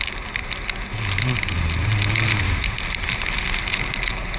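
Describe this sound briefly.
Golf cart driving on a wet road: a steady hum with a hiss from the wet surface.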